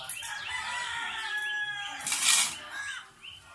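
A rooster crowing once, a long call of about two seconds, over the repeated chirping of small birds. A brief loud rustle follows just after the crow.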